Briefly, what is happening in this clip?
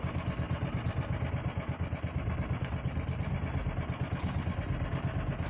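Small gasoline engine of a motorized outrigger fishing boat (bangka) running steadily under way, with a fast, even pulsing beat.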